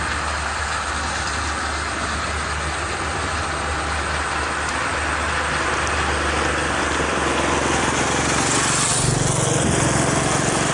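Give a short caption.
Home-built rice combine harvester running in the field: a steady drone of its engine and machinery.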